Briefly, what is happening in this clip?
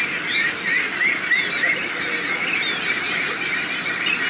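Morning chorus of many small birds chirping over a steady, high, pulsing insect trill.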